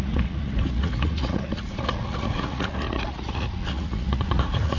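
Airliner cabin noise: a steady low hum from the aircraft's systems, with scattered knocks and clicks of passengers moving about and faint voices.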